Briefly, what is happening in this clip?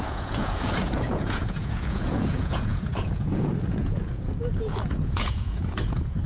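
Aggressive inline skate wheels rolling over concrete ramps, with heavy wind rumble on the microphone and scattered sharp clacks of the skates striking the surface.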